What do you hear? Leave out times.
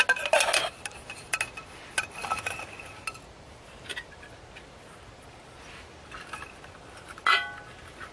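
Irregular clinks and knocks of hard objects, some leaving a short ringing note, in scattered bursts with quiet gaps between.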